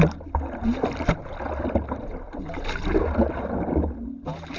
São Miguel-Azores-Portugal, 7 Cidades lake, water on metal tube piezo
Sete Cidades, Portugal, 2 November 2010